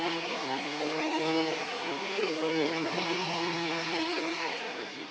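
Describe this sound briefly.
A motor vehicle's engine running.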